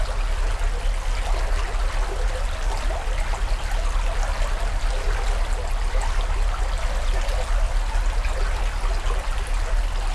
Wiltbergstraße, Berlin Buch - Panke river flow at bridge
Berlin Buch, flow of river Panke at/under bridge
(Sony PCM D50, DPA4060)
Berlin, Germany, 2 February